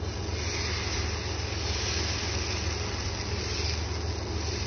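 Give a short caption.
Aata chilla batter sizzling in a lightly oiled nonstick pan while a ladle spreads it into a round, with a few swells of scraping and a few light taps of the ladle on the pan, over a steady low hum.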